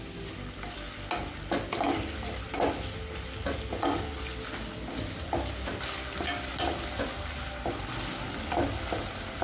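Freshly added sliced onions sizzling in hot oil in a kadai while a spatula stirs them. The spatula scrapes and clacks against the pan about once a second.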